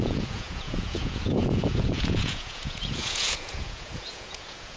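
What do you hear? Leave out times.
Wind buffeting the microphone in uneven low gusts, with a few faint high bird chirps.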